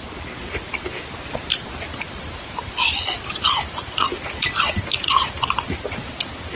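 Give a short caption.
Close-up chewing of raw apple slices: faint crunching and mouth sounds.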